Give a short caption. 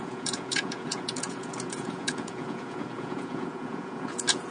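Light, irregular metallic clicks and clinks as small metal engine parts are handled and fitted at the front camshaft end of an engine, over a steady low hum.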